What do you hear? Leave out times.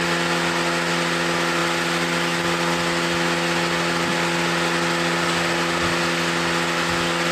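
Steady hum made of several fixed low tones over a hiss, unchanging throughout.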